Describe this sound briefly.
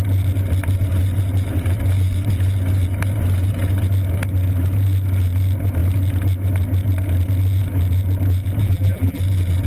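Loud, steady low rumble of wind and road vibration picked up by a seat-post-mounted GoPro Hero 2 on a moving bicycle.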